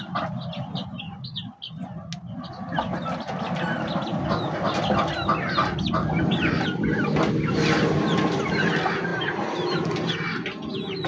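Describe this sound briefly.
A flock of chickens clucking softly while pecking greens from a metal basin, with many quick short sounds close together.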